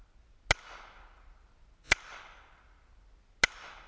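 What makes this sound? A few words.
pistol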